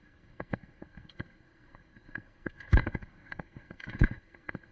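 Mountain bike rattling over a tiled path: irregular clicks and knocks from the bike, with two loud thumps about two and a half seconds in and again a second or so later.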